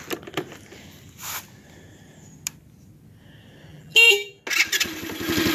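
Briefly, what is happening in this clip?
A few light clicks.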